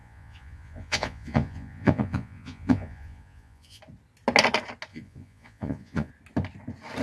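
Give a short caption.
Scattered light clicks and knocks of multimeter test probes and their leads being handled at an open distribution board.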